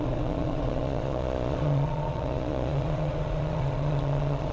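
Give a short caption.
Cirrus single-engine piston airplane's engine and propeller running at full takeoff power, heard from inside the cabin as a loud, steady drone.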